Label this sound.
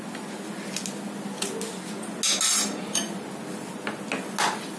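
spoon and bowl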